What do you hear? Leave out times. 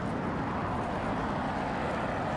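Steady road traffic noise from passing cars and trucks.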